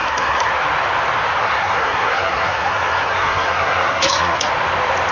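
A 62-inch traditional bow being shot: one sharp snap of the string on release about three-quarters of the way in, followed by a couple of fainter clicks. A steady background hiss runs throughout.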